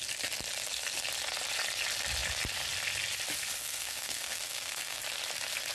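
Fresh curry leaves hitting hot coconut oil in an earthenware pot: a loud sizzle starts suddenly just after the start and holds steady, with a few pops.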